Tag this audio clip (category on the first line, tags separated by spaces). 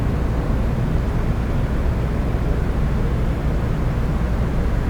Soundscapes > Urban
cars city